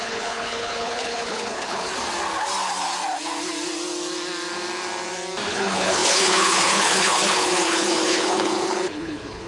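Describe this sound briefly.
Several two-stroke racing kart engines revving high, their pitch rising and falling as they brake and accelerate through corners and pass.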